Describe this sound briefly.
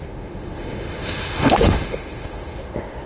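A fairway wood swung at a golf ball.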